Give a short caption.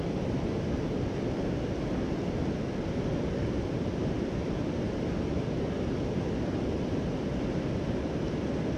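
Steady rushing noise of wind buffeting the microphone, blended with the flow of a fast river running over a weir.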